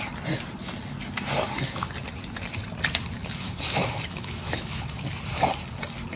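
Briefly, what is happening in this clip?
Staffordshire bull terriers licking raw food off rubber lick mats.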